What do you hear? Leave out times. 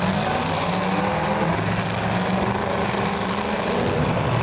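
Several demolition derby car engines running together, revving up and down unevenly over a continuous noisy din.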